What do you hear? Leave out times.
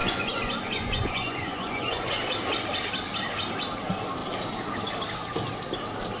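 Rainforest chorus of birds and insects.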